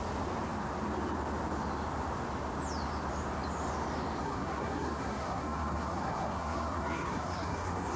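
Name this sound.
ambience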